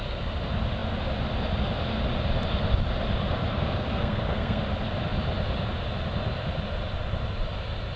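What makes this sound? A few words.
wind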